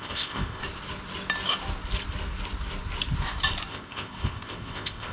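Metal spoon scraping and clicking against a china plate while rice is scooped up, in many short irregular strokes.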